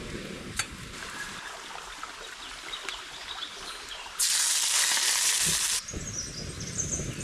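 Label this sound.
rustling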